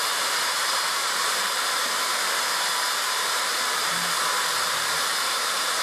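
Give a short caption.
Two handheld electric car polishers with foam pads running on a car's painted hood, polishing the paint: a constant motor whine with a steady high tone.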